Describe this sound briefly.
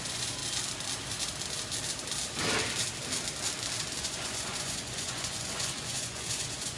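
Robotic MIG welding arc crackling and sizzling continuously as the torch lays a weld. A few louder sputters stand out.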